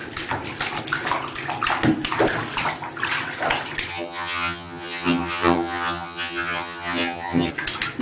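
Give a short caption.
Water splashing in a bathtub around a spaniel puppy standing in shallow water.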